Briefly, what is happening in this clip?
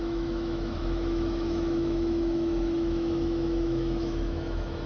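Street sweeper truck running as it works along the kerb.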